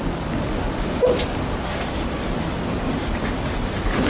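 Marker pen writing on a flip-chart pad: faint scratchy strokes, with one short, louder squeak just over a second in.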